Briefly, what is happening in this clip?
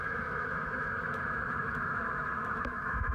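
HammerHead electric pool vacuum's motor running steadily, heard underwater as a constant whine.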